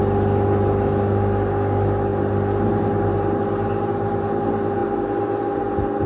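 A steady mechanical hum, holding a few constant tones without change.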